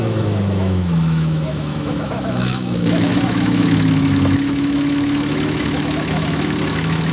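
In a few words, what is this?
car engine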